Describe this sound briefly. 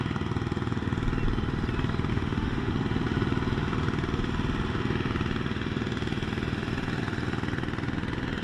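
Tractor diesel engine running steadily.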